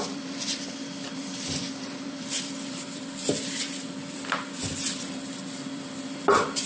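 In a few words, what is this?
dishes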